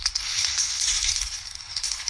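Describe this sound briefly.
Dry grass and stalks burning in a small smoke fire, crackling with sharp, irregular pops over a soft hiss.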